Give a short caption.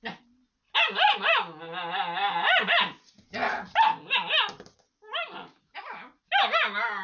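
Alaskan malamute puppy 'talking'.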